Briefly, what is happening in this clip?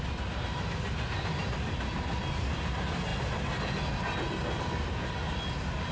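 Freight train's hopper cars rolling past close by: a steady heavy rumble with wheels clacking over rail joints.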